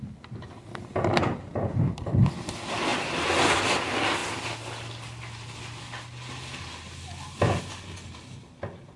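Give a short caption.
Handling noise.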